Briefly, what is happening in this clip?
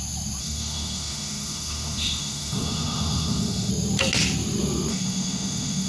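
Three bow shots, each a sharp snap as the bowstring is released.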